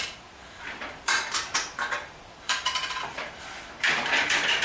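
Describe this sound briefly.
Metal parts of a 14-inch wood bandsaw clinking and rattling in about five short bursts as the freed saw blade and fittings are handled by hand.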